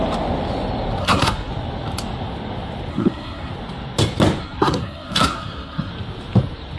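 Irregular sharp clicks and knocks from strimmer parts being handled and fitted together during assembly, about ten in all, with the loudest cluster a little past the middle.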